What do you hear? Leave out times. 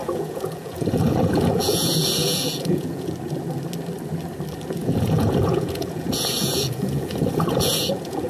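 Scuba diver breathing through a regulator underwater.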